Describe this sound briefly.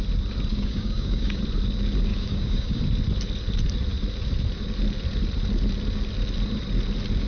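Busy city street ambience with a steady low rumble, like passing traffic, and a faint constant high-pitched whine.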